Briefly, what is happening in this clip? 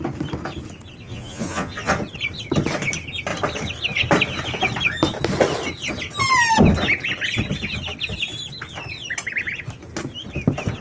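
Goslings peeping in many short high calls while they peck and tug at a bunch of dill, with rustling and small pecking clicks in the dill and wood-shaving litter.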